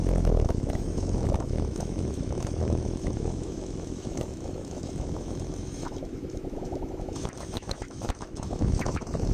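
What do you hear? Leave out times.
High-voltage plasma arc burning between two electrodes inside a neodymium ring magnet, buzzing with a steady low hum and crackling throughout.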